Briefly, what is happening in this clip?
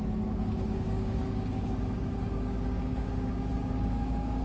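Scania N230UD OmniCity double-decker bus's five-cylinder diesel engine running under way, heard from inside the lower saloon, with a whine that glides slowly up and down in pitch.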